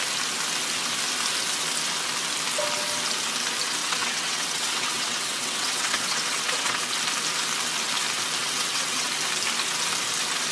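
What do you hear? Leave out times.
Meatballs frying in hot oil in a cast-iron skillet: a steady crackling sizzle.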